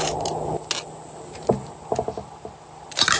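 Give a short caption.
Small plastic confetti sprinkles pouring and rattling out of a plastic tube onto slime in two short spells, with sharp clicks and taps of plastic containers being handled.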